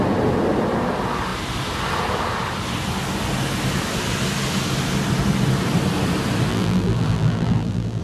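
Automatic car wash heard from inside the car: water jets spraying over the windshield in a steady hiss, with a low steady hum underneath. The spray eases off about seven and a half seconds in.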